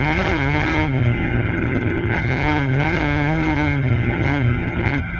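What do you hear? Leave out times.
Motocross dirt bike engine revving hard, its pitch climbing and dropping again and again as the rider opens and closes the throttle and shifts, heard close up from a handlebar mount.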